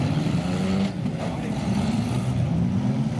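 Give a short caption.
Engines of several compact demolition-derby cars running and revving at once, their pitches rising and falling over each other, with a few short bangs of cars colliding.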